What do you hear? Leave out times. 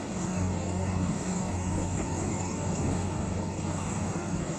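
Heavy diesel engines of a Komatsu PC1800 hydraulic excavator and a Caterpillar 777D mining haul truck running steadily, the low engine note swelling and easing as the excavator works.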